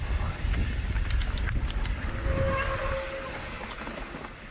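Mountain bike rolling down a dirt trail: a heavy low rumble of wind and tyre noise, with a few sharp clicks and rattles from the bike about one and a half seconds in. Around the middle a brief steady whine rises over the rumble and fades.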